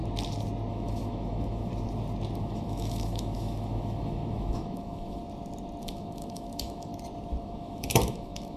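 A kitchen knife cutting and trimming a raw wagyu beef sirloin on a plastic cutting board: soft, wet squishing and scraping of the blade through fat and meat, with small clicks. One sharp knock about seven and a half seconds in stands out, over a steady kitchen hum.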